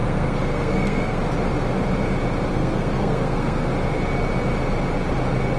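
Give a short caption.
A car idling, heard from inside its cabin.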